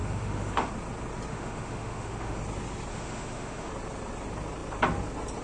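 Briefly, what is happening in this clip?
A steady low engine hum runs in the background. There are three sharp metallic clinks from engine parts being handled.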